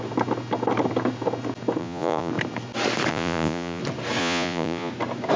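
Socket wrench on a long extension running the factory nuts back down onto the throttle pedal spacer's studs. Light, irregular metal clicks and rattles, with a rougher scraping stretch about three seconds in.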